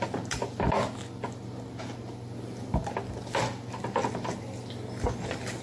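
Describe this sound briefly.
Close-up mouth sounds of eating a Burger King Whopper: bites and chewing with a few scattered wet smacks and clicks.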